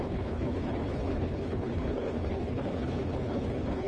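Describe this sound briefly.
Single-engine propeller aircraft's engine and propeller droning steadily and loud, heard from inside the cockpit in flight.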